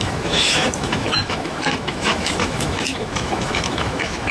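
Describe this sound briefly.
Close-miked eating sounds.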